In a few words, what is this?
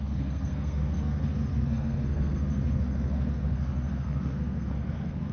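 engine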